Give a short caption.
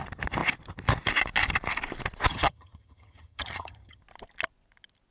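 Water splashing and sloshing close to the microphone as a caught sea bass is handled and released by hand at the water's edge.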